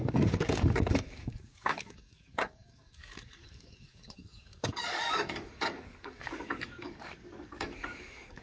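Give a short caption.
Irregular knocks and clunks of wooden blocks and lumber being set on asphalt under a truck cab, with short bursts of clatter.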